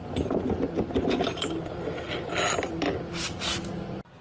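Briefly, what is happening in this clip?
Metal clinking, scraping and knocking as the rusted spindle, cone pulley and gears of an antique lathe headstock are worked apart by hand.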